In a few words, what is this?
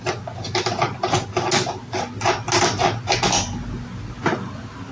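plastic parts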